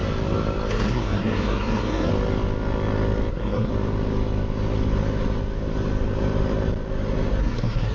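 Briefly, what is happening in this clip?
Motor scooter engine running at a steady cruise while riding, heard with loud wind and road noise on the camera microphone.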